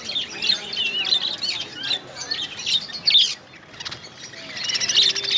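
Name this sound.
birds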